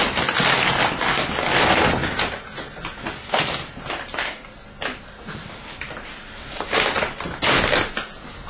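Plastic ball-pit balls tumbling out of a fabric bag as it is lifted away, with rustling at first, then scattered knocks and clatters of balls on a carpeted floor. The sharpest knock comes near the end.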